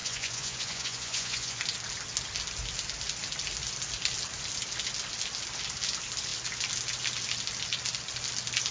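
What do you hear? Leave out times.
Steady rain falling, with many individual drops ticking close by over a constant hiss.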